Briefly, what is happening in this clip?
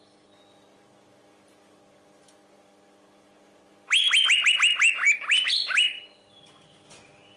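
Female Asian fairy-bluebird calling.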